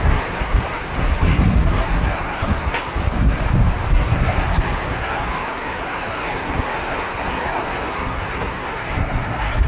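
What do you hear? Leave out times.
Wind buffeting the camera-mounted Audio-Technica AT9946CM microphone in gusts, a loud low rumble that comes and goes.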